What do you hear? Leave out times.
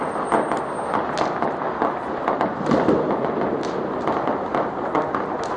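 Many distant firecrackers going off at once: a dense, unbroken crackle of sharp pops.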